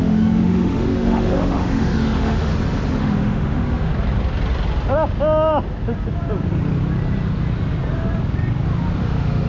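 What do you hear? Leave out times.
Riding a motorbike in town traffic: the bike's engine running under a steady, heavy rumble of wind and road noise on the microphone.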